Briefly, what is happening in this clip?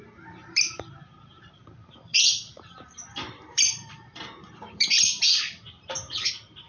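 Female Fischer's lovebird calling for a mate in breeding condition: sharp, high chirps at irregular intervals.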